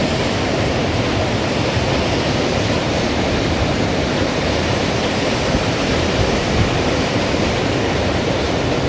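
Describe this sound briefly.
Atlantic Ocean surf on the beach, an even, unbroken rush with no single wave crash standing out.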